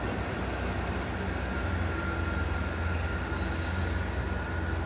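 Distant GBRf Class 73/9 electro-diesel locomotives running on their diesel engines as the train pulls away, a steady low rumble. Over it is a thin, steady high-pitched squeal from the wheels on the rails.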